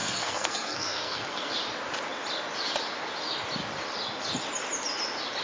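Small birds chirping again and again over a steady outdoor hiss, with a few sharp clicks.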